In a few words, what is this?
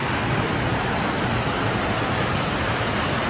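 floodwater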